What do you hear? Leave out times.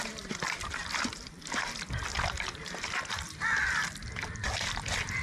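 Wet squelching and smacking of a hand kneading chicken pieces in a thick masala marinade in a steel bowl, working the spice paste into the meat.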